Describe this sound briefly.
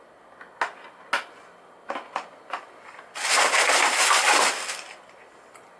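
Plastic packaging being handled: a few sharp clicks and snaps.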